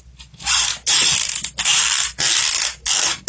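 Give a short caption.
A cleaning rod with a rag being worked back and forth through an air rifle's rifled barrel.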